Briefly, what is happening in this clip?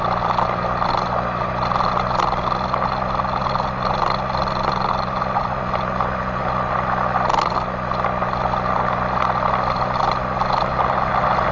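BMW S1000XR's inline-four engine running at steady road speed on a dirt track, over a constant rush of wind and tyre noise.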